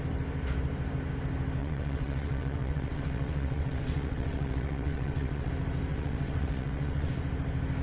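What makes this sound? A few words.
bus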